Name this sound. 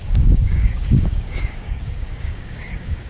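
bird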